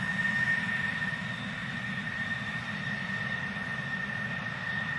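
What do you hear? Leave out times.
F-16 fighter's jet engine running at taxi power: a steady high whine over a low rumble.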